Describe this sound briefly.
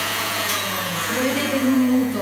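Stand mixer running steadily at high speed, whipping whole eggs, yolks, sugar and honey in its steel bowl.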